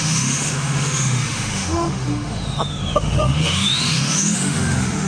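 Freshly overhauled LBZ Duramax 6.6-litre V8 turbo-diesel being revved in place, its Stealth 64 turbo giving a very whistly spool. The whistle peaks about half a second in and falls away, then climbs to a higher peak near the end and falls again, with the engine's running note underneath.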